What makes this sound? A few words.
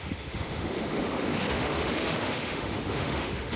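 surf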